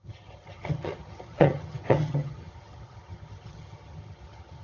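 A few short, soft knocks from handling shortbread dough and its plastic mixing bowl over a wooden board. The two loudest come about a second and a half and two seconds in.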